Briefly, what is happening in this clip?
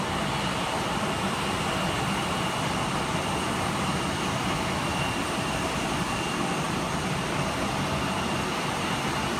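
Embraer E170's twin GE CF34-8E turbofan engines running at taxi power: a steady jet rush with a thin, high whine held on one pitch.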